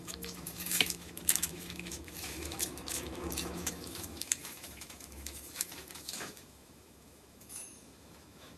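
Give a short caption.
Thin wire being handled and twisted around the ring end of a polished steel wrench.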